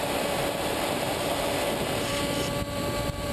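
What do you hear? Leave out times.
Onboard sound of a Multiplex EasyStar II RC plane in flight: its electric pusher motor and propeller whine steadily over constant wind rush.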